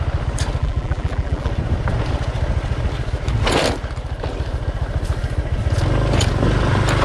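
Vehicle engine running steadily on the move, with a brief sharp knock a little under four seconds in.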